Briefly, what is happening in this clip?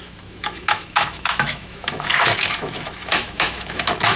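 Clicking and clattering of a hand screwdriver on screws and plastic projector parts being handled and lifted out during a teardown.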